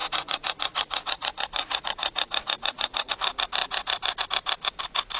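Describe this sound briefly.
Spirit box app on a phone sweeping, played through the phone's small speaker.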